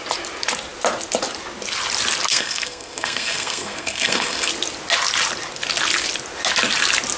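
A plastic spoon stirring and breaking up a thick, wet mix of ground beef, diced potatoes, corn and cream of mushroom soup in a slow cooker crock: squelching, with irregular scrapes and knocks of the spoon against the crock.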